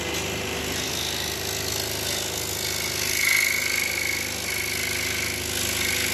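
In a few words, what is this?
scroll saw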